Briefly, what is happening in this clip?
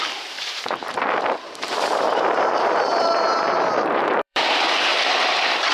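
Wind rushing over the microphone and a snowboard sliding and scraping on packed snow during a moving run.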